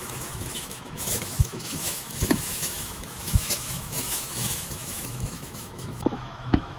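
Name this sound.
plastic wrap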